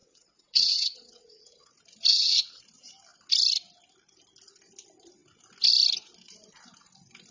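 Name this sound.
white-eye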